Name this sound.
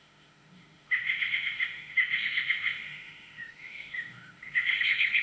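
songbird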